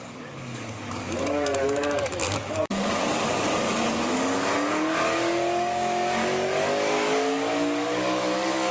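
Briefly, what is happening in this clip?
Super stock gas pulling trucks' engines running at high revs while dragging a weight sled, two runs one after the other.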